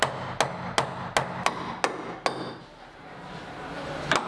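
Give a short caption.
Claw hammer knocking turned wooden furniture feet off the bottom of a wooden buffet, driving the doweled joints loose.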